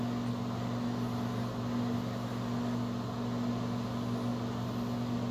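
Steady low electrical hum with hiss and no voice coming through: the audio of a live video call whose connection is breaking up.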